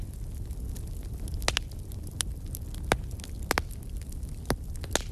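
Wood fire crackling: irregular sharp pops and snaps, about ten, over a steady low rumble.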